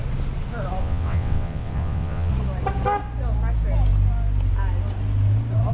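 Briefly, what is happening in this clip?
Street traffic: a motor vehicle's engine running close by.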